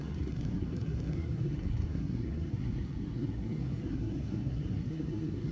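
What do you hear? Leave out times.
Boeing 737-800's CFM56-7B jet engines at takeoff thrust, heard inside the passenger cabin as a steady roar with a constant whine.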